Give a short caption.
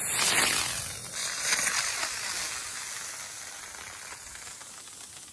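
Homemade spinning bee firework: the fuse fizzes.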